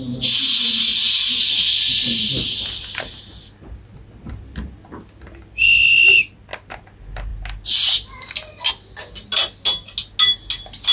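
Sound decoder of an H0-scale ČSD class 350 electric locomotive model playing its standing sounds through the model's small speaker. A loud hiss starts about half a second in and fades over a few seconds. A short high tone follows, then a run of sharp clicks, and a steady hiss sets in near the end.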